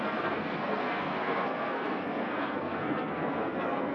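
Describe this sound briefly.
Steady jet noise from a formation of Red Arrows BAE Hawk T1 jets flying past, their Adour turbofans heard as an even rushing roar.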